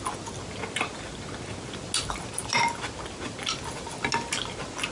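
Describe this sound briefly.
Close-up mouth sounds of a person eating ramen noodles.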